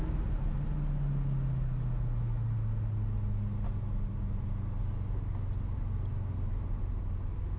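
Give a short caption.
Audi S3's turbocharged four-cylinder engine and road noise heard inside the cabin while driving, the engine note rising and falling a few times as the car speeds up and slows down.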